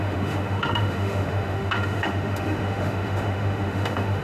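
A utensil stirring green curry paste into coconut milk in a metal pot, clinking against the pot a few times over a low steady hum.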